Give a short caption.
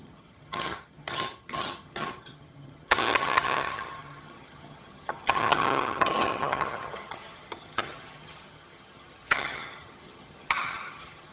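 Chisel and wood work on a workbench: a series of sharp knocks and taps with a few longer stretches of scraping, as small hardwood pieces are pared with a chisel and pressed together into a cross lap joint.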